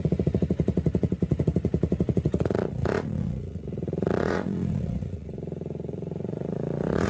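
KTM Duke 125's single-cylinder engine running with a loud, fast exhaust beat through an aftermarket short-can slip-on silencer held onto the header pipe by hand, blipped up and back down about three times.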